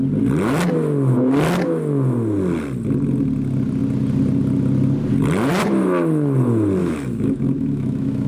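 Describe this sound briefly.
Porsche Cayman S flat-six with a straight-piped, catless exhaust (cut from the collector back), idling steadily and loudly.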